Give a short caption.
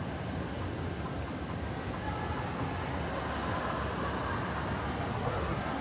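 Montgomery escalator running under a rider: a steady mechanical hum of the moving steps and drive.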